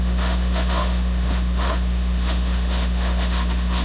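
Short, soft scratching strokes of a drawing stick sketching on canvas, about two or three a second, over a steady electrical hum.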